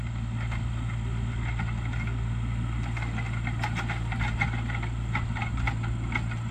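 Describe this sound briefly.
Kubota mini excavator's diesel engine running steadily while the machine digs dirt, with scattered knocks and clanks from the bucket and boom.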